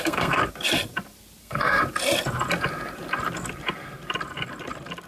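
Cricut Maker's motors running in short, irregular runs as the carriage drives the engraving tip over an aluminum bracelet blank. There is a brief pause about a second in, and the sound fades and stops near the end.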